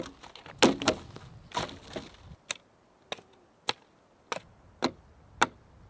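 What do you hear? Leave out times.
Hatchet chopping into a dead log, with sharp wooden strikes.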